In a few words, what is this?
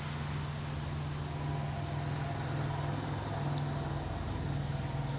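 vehicle engine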